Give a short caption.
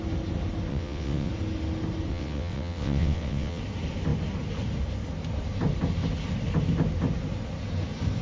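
Osaka Monorail 2000 series train running on its rubber-tyred straddle beam, a steady rumble with a low hum.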